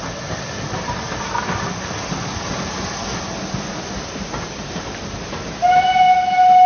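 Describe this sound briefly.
A train of carriages running past along the track.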